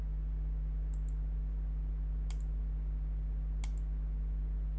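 A few sharp separate clicks of a computer mouse and keyboard while values are entered: a quick pair about a second in, then single clicks every second or so. A steady low electrical hum runs underneath.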